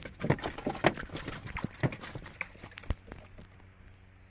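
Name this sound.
boat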